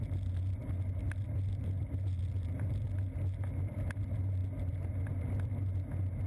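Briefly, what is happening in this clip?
Steady, loud low rumble of a bicycle rolling over wet pavement, picked up through the seat post by a mounted GoPro Hero 2, with frequent faint ticks.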